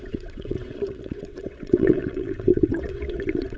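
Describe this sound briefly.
Muffled underwater water noise, sloshing and gurgling, over a steady low hum with scattered clicks.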